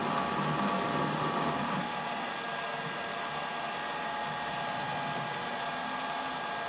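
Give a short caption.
Colchester Bantam metal lathe running under power feed while screw cutting, its gear train whining steadily.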